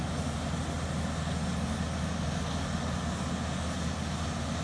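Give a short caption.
Large diesel engines of a Terex RH170 front shovel and a mining haul truck running in a steady low drone while the shovel digs and loads.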